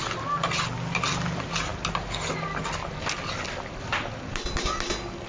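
Metal ladle stirring in an aluminium stockpot of dinuguan, with small clinks and scrapes against the pot. About four and a half seconds in come a few loud sharp knocks as the ladle strikes the pot.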